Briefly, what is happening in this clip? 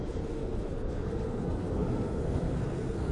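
Snowstorm wind blowing as a steady low rumble, with no distinct whistle or gusts.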